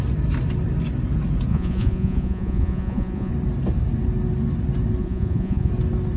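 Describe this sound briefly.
Cabin noise aboard an Airbus A330 during pushback and taxi: a loud, steady low rumble with a constant hum, and a few faint clicks.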